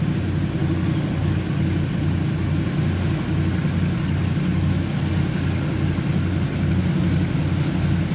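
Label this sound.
engine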